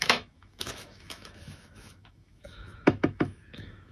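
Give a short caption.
Plastic packaging being crinkled and torn open by hand, with a few sharp clicks.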